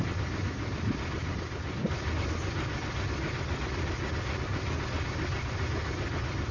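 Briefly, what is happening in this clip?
Automatic bowling pinsetter running through its cycle: a steady mechanical rumble, with scattered knocks and clatter from the deck setting a fresh rack of pins and the sweep bar coming down.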